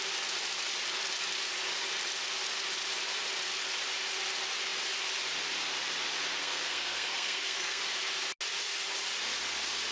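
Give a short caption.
Steady machinery noise of a food-processing line, a loud even hiss over a low hum, broken by three instant drop-outs.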